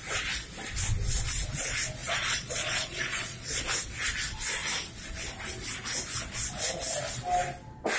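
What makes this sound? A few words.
air gun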